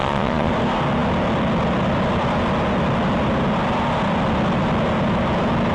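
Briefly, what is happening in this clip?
Briggs & Stratton LO206 single-cylinder four-stroke kart engine running loud and steady at race speed, heard onboard close to the engine, with the engines of the surrounding pack of karts mixed in.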